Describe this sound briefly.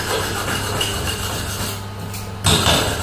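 Irregular metal scraping and rubbing strokes of a thin tool drawn along the steel blade of a rubber tapping knife, as in sharpening or finishing the edge.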